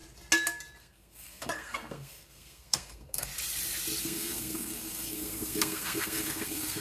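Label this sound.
water tap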